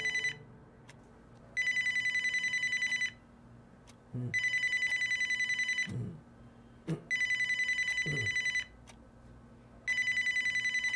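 Telephone bell ringing in long rings about a second and a half each, repeating roughly every three seconds, each ring a fast metallic trill. Soft low thuds come in the gaps between rings.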